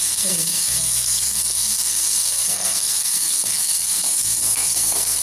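Hot oil sizzling steadily in a kadai as fresh drumstick (moringa) leaves are dropped into the tempering of mustard seeds, cumin and shallots, growing a little louder about halfway through.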